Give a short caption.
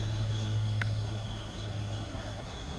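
Small electric RC airplane (HobbyZone Sport Cub S) in flight: its motor and propeller give a steady high whine.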